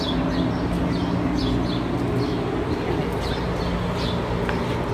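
A small bird chirping over and over, short high chirps that fall in pitch, often in quick pairs, over a steady low background hum.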